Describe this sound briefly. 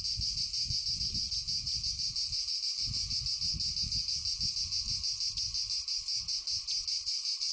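A cicada singing at close range.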